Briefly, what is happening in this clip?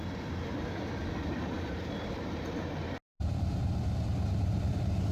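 Norfolk Southern freight train hauled by GE diesel locomotives, approaching with its engine and wheel rumble growing steadily louder.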